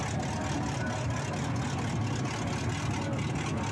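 Lifted mud truck's engine running at a steady idle, close by.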